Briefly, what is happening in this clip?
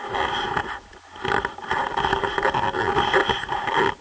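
Wind buffeting an action camera's microphone, with rustling and scraping of clothing and harness, in two long noisy spells.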